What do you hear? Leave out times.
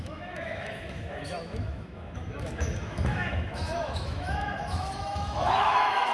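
A basketball bouncing on a hardwood gym floor in repeated thumps, under players' and spectators' voices echoing in a large hall.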